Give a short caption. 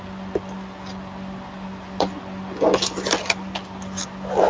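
Diamond-painting drill pen setting resin drills into very sticky canvas adhesive.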